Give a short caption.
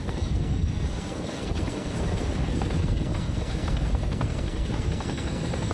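CH-47 Chinook tandem-rotor helicopter with GE T408 turboshaft engines flying and hovering low. Loud steady rotor and engine noise with a thin high whine on top.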